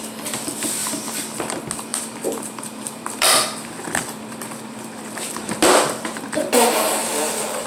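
Sticky homemade slime being squeezed, pulled and kneaded by hand in a plastic tub, giving small wet clicks and crackles, with two louder sharp squelches or knocks about three and five and a half seconds in.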